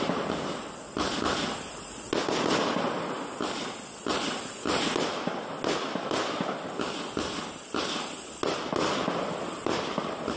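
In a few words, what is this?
fireworks cake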